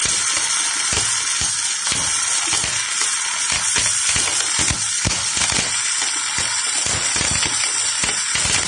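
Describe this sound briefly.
Electric arc welding on a small pipe: the arc crackles steadily with a dense run of small pops.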